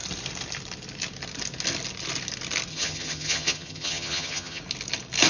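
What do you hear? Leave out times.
Crinkly packaging rustling and crackling as it is handled.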